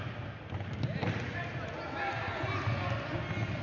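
Children's voices shouting and calling over one another in an echoing sports hall, with the thud of a football being kicked and feet on the wooden floor.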